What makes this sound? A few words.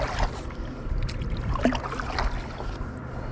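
kayak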